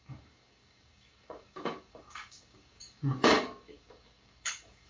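Scattered clicks and knocks of chopsticks and dishes on a tray table during a meal, with one louder knock about three and a half seconds in.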